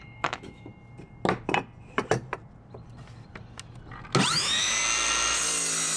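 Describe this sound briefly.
Ryobi 18V cordless miter saw running and cutting a wooden 2x2.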